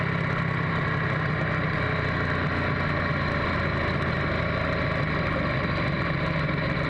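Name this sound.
motorcycle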